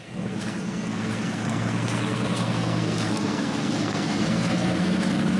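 Engine of an off-road 4x4 pickup running as it works through deep mud, a steady low hum that grows gradually louder.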